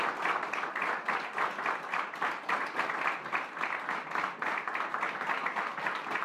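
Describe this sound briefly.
A roomful of people applauding at length, a dense clapping that holds steady.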